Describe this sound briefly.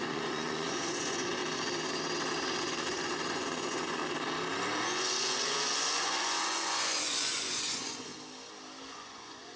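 Drag-racing engines of two Fox-body Mustangs held at steady high revs on the starting line.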